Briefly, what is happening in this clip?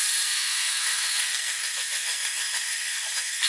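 A milling machine's disc cutter (slitting saw) cutting through a metal blank: a steady high-pitched whine and hiss of the cut, with small scraping chirps from the teeth and chips.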